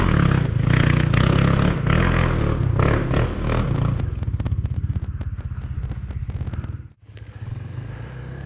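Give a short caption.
Enduro motorcycle engine running and revving up and down, with rattling and clattering in the first part.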